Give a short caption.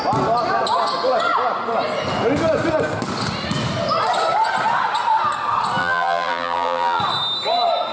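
Volleyball being served and struck during rallies, the hits of the ball echoing in a large hall, with voices of players and spectators throughout.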